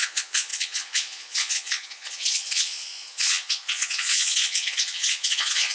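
Plastic sweet wrapper crinkling and crackling as a small wrapped candy is picked open by hand, in an irregular run of sharp crackles.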